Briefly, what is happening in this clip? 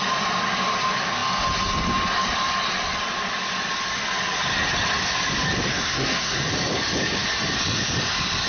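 Steam locomotive with a loud, steady hiss of escaping steam.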